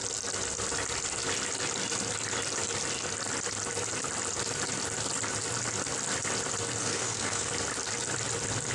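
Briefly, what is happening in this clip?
Pork and mustard-leaf curry bubbling as it simmers in a wok: a steady watery hiss with fine popping throughout.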